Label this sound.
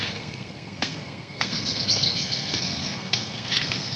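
bird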